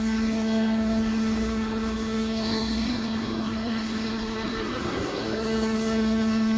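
Hydraulic power unit of a steel baler shear running with a steady hum while the machine pushes out a compressed bale of scrap steel wire. The hum grows louder over the last couple of seconds, then eases off right at the end.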